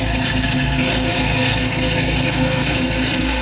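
Oxygen concentrators running steadily with a quick, regular low pulsing, under the even hiss of a lit glassworking torch flame.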